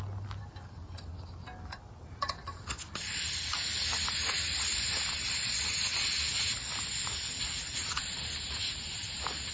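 Air hissing steadily out of a fat bike tyre's valve as the tyre is let down. The hiss starts suddenly about three seconds in, after a few faint clicks.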